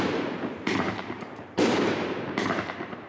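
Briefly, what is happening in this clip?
Sky Dazzler EXTREME 25-shot firework cake firing its shots in a steady run.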